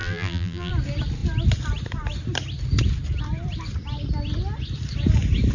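Several people talking in the background, their voices overlapping, with a few sharp clicks and a steady low rumble underneath.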